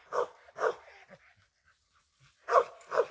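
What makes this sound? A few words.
dog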